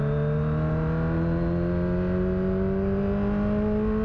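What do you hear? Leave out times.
Kawasaki Ninja H2's supercharged inline-four engine pulling hard under acceleration through a loud exhaust.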